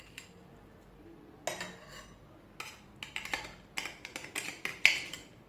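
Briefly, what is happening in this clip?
Knife blade scraping grated garlic off a small metal hand grater into a saucer, in short irregular scrapes with light metallic clinks.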